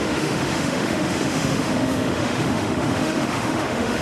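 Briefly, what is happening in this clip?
Double-stack container freight train passing at speed: a steady rumble with the clatter of wheels over the rail joints.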